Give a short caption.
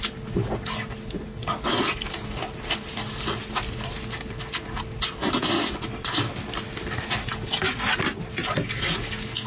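Close-miked eating of braised sheep head meat: wet chewing, lip smacks and slurps in an irregular run of short sounds, with the rustle of plastic gloves tearing the meat.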